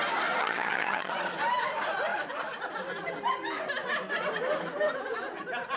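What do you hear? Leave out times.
Studio audience laughing and chuckling, a steady mass of many voices without a break.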